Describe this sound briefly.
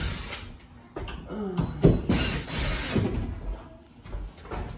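Cordless drills driving screws into drywall ceiling panels in short runs, with a few sharp knocks against the boards.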